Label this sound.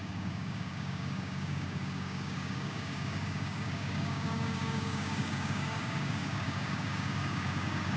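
construction machinery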